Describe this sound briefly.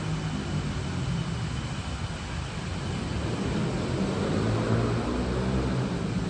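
Steady city background noise.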